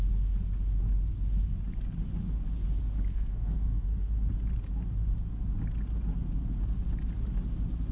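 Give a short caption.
A car driving along: steady low rumble of engine and road noise, with some wind on the microphone.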